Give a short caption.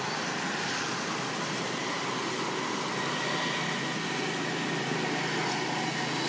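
Steady outdoor background noise with no clear single source.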